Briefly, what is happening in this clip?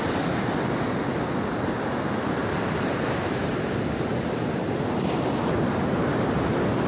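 Ocean surf breaking and washing up a sandy beach: a steady rush of waves.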